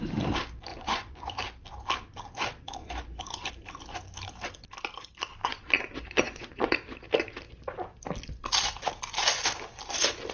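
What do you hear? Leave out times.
Close-miked biting and crunchy chewing of a chocolate-coated bar.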